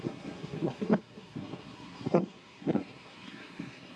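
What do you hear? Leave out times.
Bicycle rolling over street asphalt, rattling with irregular knocks and a few sharper thumps.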